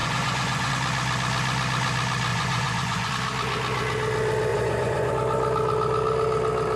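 2002 Ford F-350's 7.3-litre Power Stroke turbo diesel V8 idling evenly with a rapid, regular clatter, the engine still cold just after a hard cold start. It grows a little fainter near the end.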